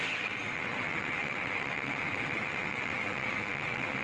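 Steady hiss of a commercial kitchen's extraction and ventilation system running, with a faint click about a quarter second in.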